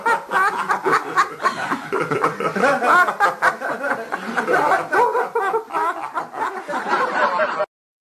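Continuous giggling laughter, rapid and bouncing, which cuts off abruptly near the end.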